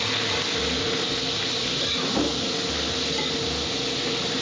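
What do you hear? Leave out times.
Hot oil sizzling in a steel wok as garlic, chilies and coriander roots fry.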